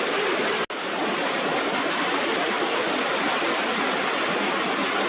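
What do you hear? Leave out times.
Steady rushing of a small waterfall: water spilling over a raised rubber weir on an irrigation channel.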